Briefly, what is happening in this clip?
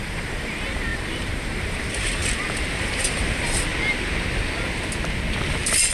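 Shallow beach surf washing steadily while a long-handled sand scoop is worked into the sand under the water to dig up a detector target.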